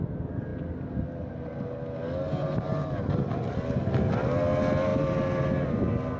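Outboard motor on a small speedboat running at high speed as it passes close by. The engine pitch dips and recovers a couple of times, and it is loudest about four and a half seconds in.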